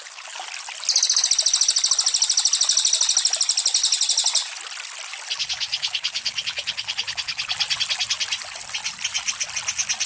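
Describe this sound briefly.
Recorded songbird masteran of cak jenggot and cililin.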